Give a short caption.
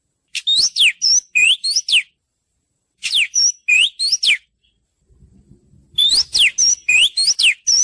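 Oriental magpie-robin singing.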